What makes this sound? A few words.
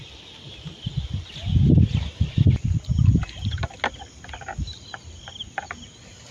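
animal calls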